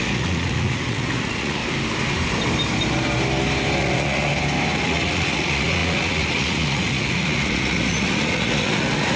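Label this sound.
road traffic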